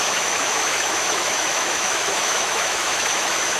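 Steady rushing of a flowing stream, with a continuous high-pitched tone held above it.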